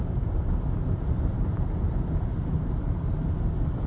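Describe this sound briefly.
Steady road noise inside a car's cabin at highway speed: a low rumble of tyres and engine.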